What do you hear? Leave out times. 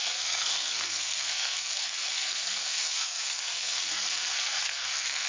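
Sliced onion and garlic sizzling steadily in hot oil in a kadai, stirred now and then with a steel spatula.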